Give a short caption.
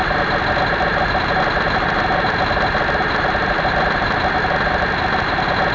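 A steady, unchanging mechanical whir with several constant high tones.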